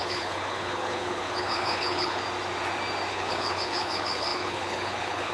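An insect chirping in short trills of five or six quick high pulses, repeating about every two seconds, over a steady low hum.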